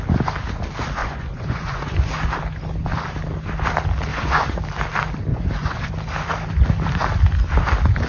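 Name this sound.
footsteps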